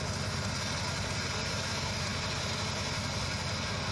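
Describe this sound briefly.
Land Rover Discovery II stuck in deep mud, running steadily with a strong low hum.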